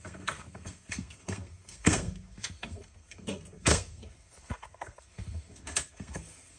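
Footsteps on a travel trailer's floor with knocks and thumps from a frosted-glass interior door being handled; the loudest thumps come about two seconds in and again about four seconds in.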